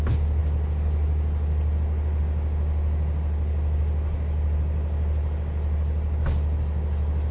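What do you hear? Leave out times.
A moving train heard from the cab.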